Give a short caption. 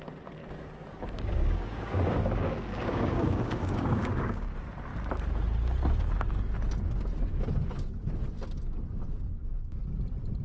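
Strong wind buffeting the microphone, a loud low rumble that starts abruptly.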